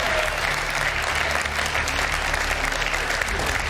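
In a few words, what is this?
audience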